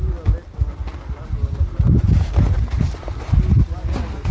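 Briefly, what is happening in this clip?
Footsteps crunching and clattering irregularly over loose volcanic rock, with wind rumbling on the microphone.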